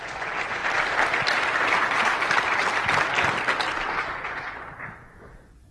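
Audience applauding: it builds quickly, holds for about four seconds and dies away near the end.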